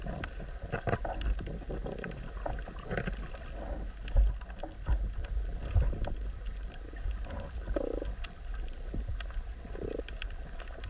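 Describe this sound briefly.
Underwater sound picked up by a camera below the surface on a coral reef.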